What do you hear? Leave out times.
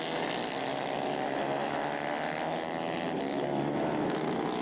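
Several 150 cc racing kart engines running at high revs together, their overlapping buzzing pitches rising and falling as the karts race through the corners.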